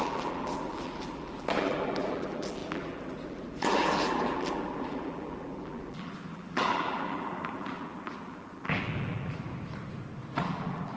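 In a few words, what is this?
tennis ball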